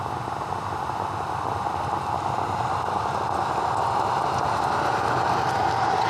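Steady racetrack noise of the harness field and the mobile starting-gate truck approaching, growing slowly louder.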